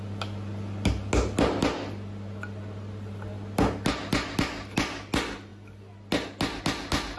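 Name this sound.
hammer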